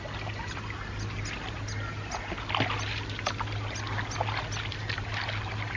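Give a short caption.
Canoe paddle strokes splashing and dripping in calm river water, irregular and repeated, with a few bird calls and a steady low hum underneath.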